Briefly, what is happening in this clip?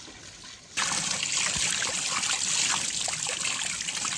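Running water splashing and trickling over a slab of raw beef as it is rinsed by hand, the flow loudest in two stretches.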